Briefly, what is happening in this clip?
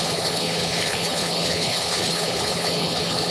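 An electric motor running steadily with a hum.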